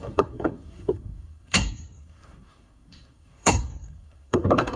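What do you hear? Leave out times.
Hammer knocking on a wooden framing post.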